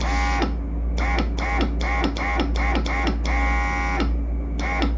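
Battery-powered NEOECO mini airbrush compressor running over a steady low hum, its whir and the hiss of air through the airbrush coming in quick, uneven pulses about three to four a second, with one longer spray past the midpoint. At the higher pressure setting the spray has stopped sputtering.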